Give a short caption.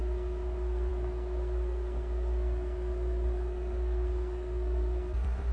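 Anycubic ACE Pro filament box running with its dryer on.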